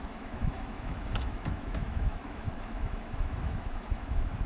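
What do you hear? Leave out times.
Computer keyboard keystrokes, a dozen or so irregularly spaced clicks, over a steady low rumble.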